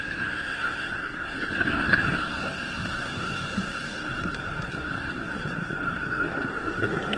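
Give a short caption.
Underwater sound on a scuba dive, picked up through a camera's waterproof housing.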